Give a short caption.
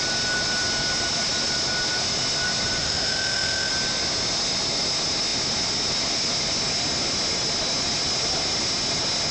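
Loud, steady hissing roar of sugar-refinery machinery.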